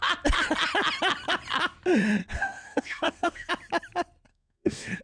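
A woman laughing hard in quick, rhythmic bursts, breaking off briefly near the end before a few more bursts.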